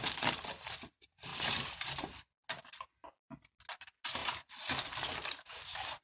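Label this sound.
aluminium foil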